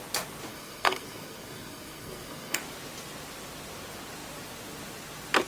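Light, scattered clicks of a metal loom hook working rubber loom bands against the plastic pegs of a loom, about six at uneven intervals, with two close together near the end.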